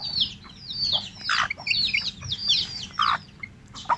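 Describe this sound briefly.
Aseel chick peeping.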